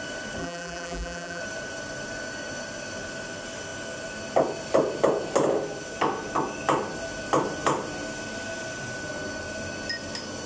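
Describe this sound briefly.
Hammer tapping a workpiece held in a machine vise on a CNC mill table.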